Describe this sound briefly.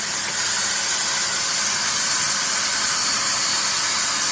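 Bee vacuum, a vacuum-cleaner motor used to suck live bees off the comb, running with a steady hissing rush and a faint steady hum.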